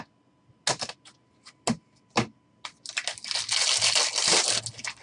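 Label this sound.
card pack wrapper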